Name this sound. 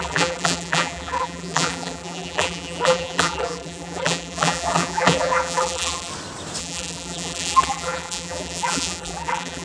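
dog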